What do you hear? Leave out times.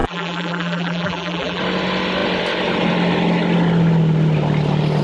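Polaris Ranger Northstar side-by-side on rubber snow tracks driving through snow: its engine runs with its pitch rising and falling as the throttle changes, over a dense rumble of engine and track noise.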